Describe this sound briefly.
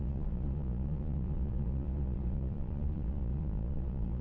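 Motor vehicle engine running steadily.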